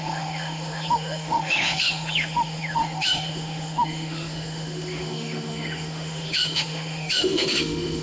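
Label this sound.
bird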